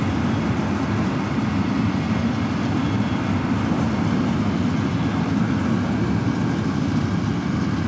Elbweg, Rathen, Deutschland - night ambience with cricket and train
Kurort Rathen, river Elbe, night ambience at the railroad crossing. Something's squeaking, a cricket tunes in, a very long freight train is passing by at low speed and can be heard very long, echoing in the Elbe valley. After 5 minutes, the next train is arriving already.
(Sony PCM D50)